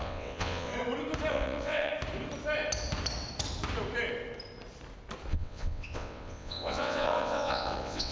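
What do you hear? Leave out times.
A basketball bouncing on a hardwood gym floor as it is dribbled.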